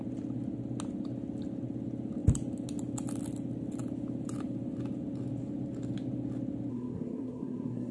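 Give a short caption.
Doritos tortilla chips being crunched and chewed, a scatter of short crisp crunches over a steady low hum.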